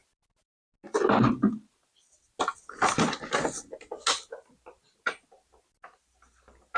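A heat gun's steady blowing cuts off at the very start. After that come scattered faint taps, clicks and rustles as the heated Kydex plastic sheet is handled and pressed against the RC truck's chassis.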